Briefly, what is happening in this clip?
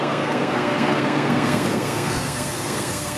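A passenger train rolls slowly past.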